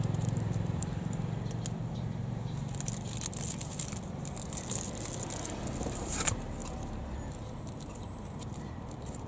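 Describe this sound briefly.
Street traffic with motor vehicles, motorcycles among them, passing in slow swells that rise and fade. Patches of crackling come and go, and a few sharp clicks cut through.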